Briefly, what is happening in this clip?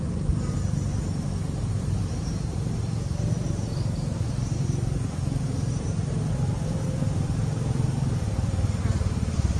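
Outdoor ambience: insects trilling faintly in a high register over a steady low rumble.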